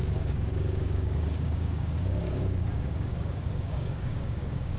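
City street ambience: the low rumble of a motor vehicle running close by, with people talking.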